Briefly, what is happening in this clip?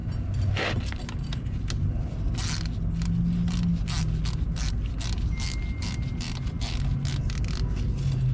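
Hand tools on a 2017 Honda Foreman 500's front brake caliper, metal on metal: a few separate sharp clicks and knocks.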